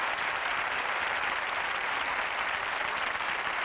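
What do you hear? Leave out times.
Studio audience applauding steadily, a large crowd clapping.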